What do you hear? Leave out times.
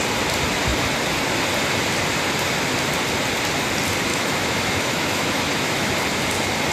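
Steady rain falling on wet pavement and foliage, an even hiss with scattered drop ticks.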